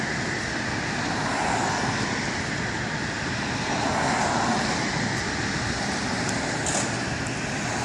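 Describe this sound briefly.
Road traffic going by, cars and trucks passing one after another in repeated swells.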